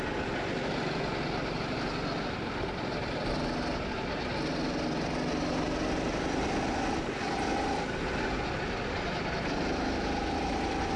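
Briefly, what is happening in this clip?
Go-kart engine running hard under the driver as the kart laps the track, its pitch shifting up and down with speed through the corners.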